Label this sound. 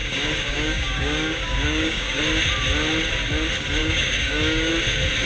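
scooter engine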